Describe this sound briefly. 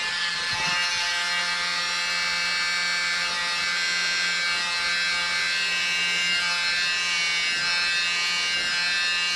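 Handheld hair dryer running steadily with a high motor whine as it blows the wet acrylic paint and cell activator outward.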